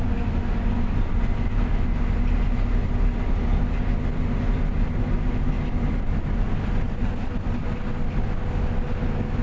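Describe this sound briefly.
Steady running noise of a moving vehicle heard from inside, a low rumble with faint engine or drivetrain tones that drift slowly in pitch.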